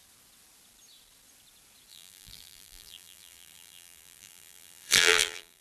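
An arrow hitting a drink can on its stand: one sharp, loud metallic impact about four and a half seconds in, with a brief ringing tail as the can is knocked off. Faint bird chirps come before it.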